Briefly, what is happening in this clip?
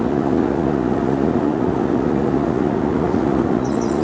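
A JR 115-series electric train standing at a platform, its onboard equipment humming steadily with a fixed tone.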